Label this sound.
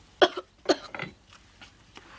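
cough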